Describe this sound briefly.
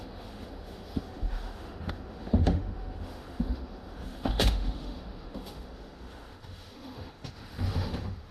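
Irregular knocks and thumps inside a passenger railway carriage.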